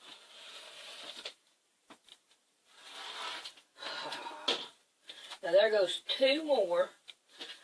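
Blade cutting through polyester fiber-fill batting along a quilting ruler, two soft rasping strokes with a sharp click at the end of the second. Then a woman's voice sounds without clear words through the second half.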